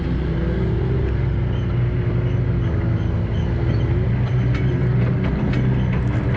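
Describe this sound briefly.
Can-Am Maverick X3 side-by-side's engine running at a fairly steady speed, heard from on board.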